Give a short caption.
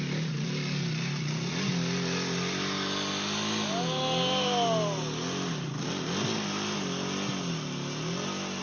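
Dirt bike engine revving up and down over and over under the rider's throttle as the bike climbs a steep rocky, rutted hill.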